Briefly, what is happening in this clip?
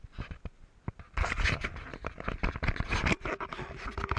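Boots scraping and scuffing on rough rock and grit, with clothing rubbing close to the microphone.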